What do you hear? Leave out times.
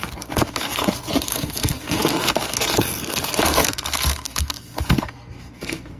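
Plastic wrapping and card-pack wrappers being torn and crinkled as a cardboard trading-card box is opened and its packs handled. The crackling is dense.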